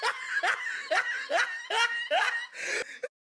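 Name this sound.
laughter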